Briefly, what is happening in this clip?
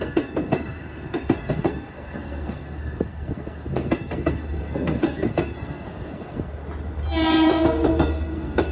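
Long Island Rail Road push-pull train led by a C3 bi-level cab car, sounding its horn in about eight loud blasts as it approaches and passes.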